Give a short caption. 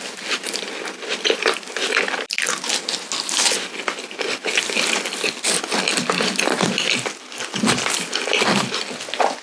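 Close-up chewing of a soft glazed yeast donut.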